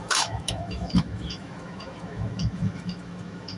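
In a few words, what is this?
camera parts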